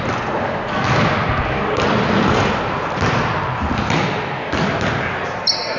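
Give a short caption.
Basketballs bouncing and knocking at irregular intervals in a gym, each hit ringing briefly in the hall, over a low murmur of voices.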